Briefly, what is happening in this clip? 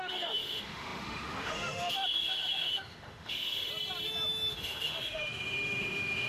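Busy outdoor crowd-and-traffic noise, with voices among the passing vehicles.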